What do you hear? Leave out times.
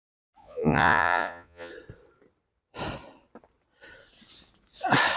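A man's heavy breaths and sighs in about five separate bursts.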